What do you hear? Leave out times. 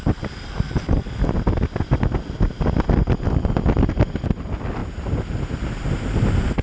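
An electric mountainboard in motion: wind buffets the microphone over the rumble of its pneumatic tyres on asphalt. Under it is a faint, steady, high-pitched whine from its twin motors and E-Toxx helical gear drives.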